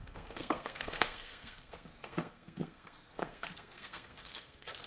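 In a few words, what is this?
foil wrapper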